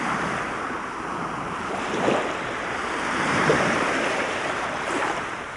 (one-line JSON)
{"title": "Play of the waves, White Sea, Russia - Play of the waves", "date": "2014-06-15 19:50:00", "description": "Play of the waves.\nПлеск волн.", "latitude": "65.83", "longitude": "40.52", "altitude": "9", "timezone": "Europe/Moscow"}